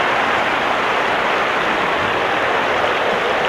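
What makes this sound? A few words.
waterfall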